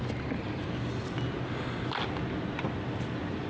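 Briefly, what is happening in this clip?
A few light clicks and knocks of metal parts being handled.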